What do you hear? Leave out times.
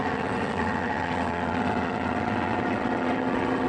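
Heavy multi-axle trial truck's diesel engine working under load on a steep muddy climb, revs rising and falling.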